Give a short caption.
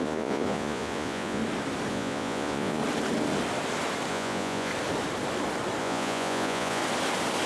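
Choppy water and a large motor yacht's bow wave and wake rushing, with wind buffeting the microphone. A low engine drone swells up out of the water noise a few times.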